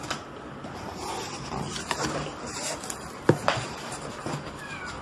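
Cardboard and bubble wrap rustling as a box of packed cookware is opened and handled, with two sharp clicks a little past the middle.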